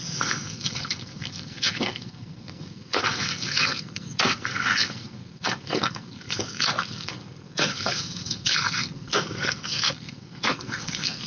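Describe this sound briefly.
A hoe chopping into waterlogged paddy-field mud as a bund is trimmed. Each stroke is a sharp wet slap with a brief splash and slosh of water.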